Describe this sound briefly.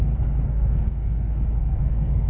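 Heavy truck's diesel engine and tyres heard from inside the cab while driving on a wet highway: a loud, steady low rumble and drone with no change through the stretch.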